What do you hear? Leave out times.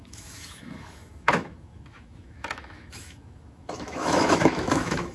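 Hard plastic toy playset pieces handled and set down on a table.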